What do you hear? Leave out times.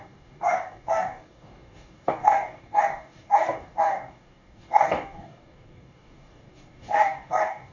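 A puppy barking over and over, short sharp barks that often come in quick pairs.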